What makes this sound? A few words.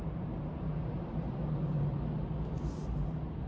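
vehicle rumble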